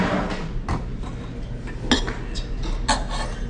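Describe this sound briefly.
Metal spoons and chopsticks clinking and knocking against bowls during a meal.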